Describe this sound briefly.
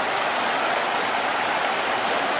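Steady, even rushing noise that does not change, with no distinct events in it.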